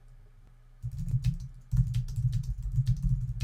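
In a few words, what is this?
computer keyboard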